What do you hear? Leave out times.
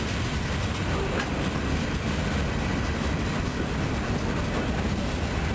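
Freight cars rolling past over a grade crossing: a steady noise of steel wheels on the rails, with the clickety-clack of wheels crossing rail joints.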